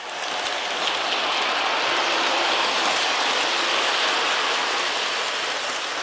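A steady rushing hiss that swells in just after the start, holds, and slowly fades toward the end.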